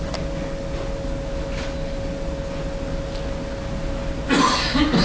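A person coughs two or three times in quick succession about four seconds in, over room noise with a faint steady tone that runs throughout.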